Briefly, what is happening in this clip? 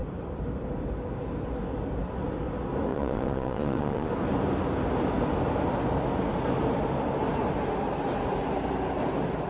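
Toronto TTC T-1 subway train arriving at an underground station platform.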